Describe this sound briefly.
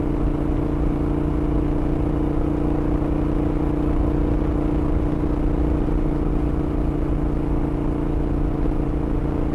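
Big-bore 865cc Royal Enfield Interceptor parallel-twin running through high-flow headers and mufflers, holding a near-steady engine speed with its pitch drifting only slightly, over a heavy low rumble.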